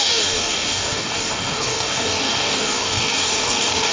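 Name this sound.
chainsaw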